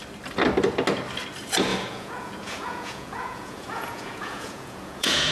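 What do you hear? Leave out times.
Steel pry bar knocking and scraping against metal as a new rear engine mount is levered and worked into its bracket.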